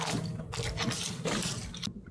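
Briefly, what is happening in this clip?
Small waves lapping and slapping against the hull of a Sunfish sailboat under way, with irregular splashes close to the stern.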